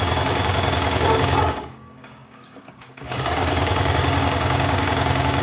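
Sewing machine stitching a three-step zigzag over elastic, running steadily, stopping for about a second and a half at one and a half seconds in, then running again.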